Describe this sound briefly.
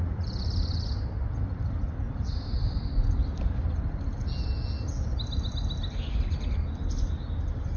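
Small songbirds chirping and calling in short, scattered bursts over a low, steady background rumble.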